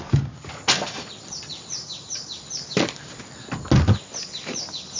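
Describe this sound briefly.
A string of separate knocks and clatter.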